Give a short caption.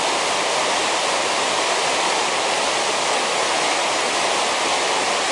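Jion Falls waterfall: water falling and crashing into whitewater, a steady, even rush that does not change.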